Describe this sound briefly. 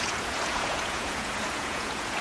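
Steady rushing wash of water and wind along a tidal river.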